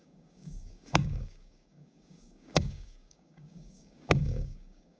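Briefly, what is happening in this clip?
Welland Vale True Temper fire axe chopping into a frozen spruce log.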